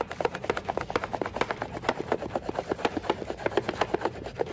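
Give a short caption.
Crayon scratching over paper laid on a ribbed plastic basket.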